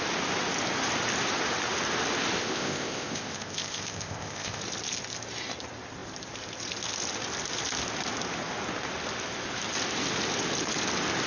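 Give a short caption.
Strong wind buffeting the microphone over the rush of a choppy, whitecapped sea.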